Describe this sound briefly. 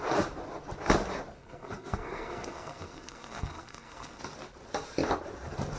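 Long cardboard shipping box being handled and its lid opened by hand: scattered scrapes, knocks and rustles of cardboard.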